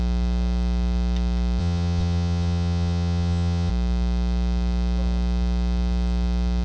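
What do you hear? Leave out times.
Steady 60 Hz mains hum with a stack of its overtones, electrical noise induced into the recording by powering the camera from its AC adapter: a ground problem.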